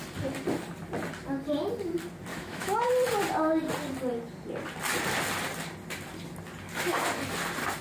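A young girl's voice, vocalizing briefly twice without clear words, followed by the rustling of paper and plastic gift wrapping, twice, the second louder, in the later part.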